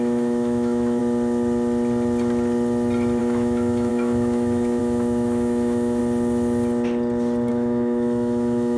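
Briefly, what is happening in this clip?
Electric potter's wheel running at a steady speed, its motor giving a constant hum, with faint scraping of a metal trimming tool cutting the clay as it turns.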